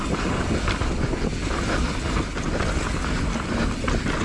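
Wind buffeting an action camera's microphone as a mountain bike rolls fast down a dirt singletrack, with a steady rumble of tyres on dirt and small knocks and rattles from the bike over the rough ground.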